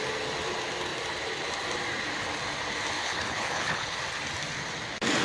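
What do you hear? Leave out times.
Model passenger train running on layout track: a steady whir of the model Alco PA diesel's motor and wheels rolling on the rails, swelling and easing as it passes.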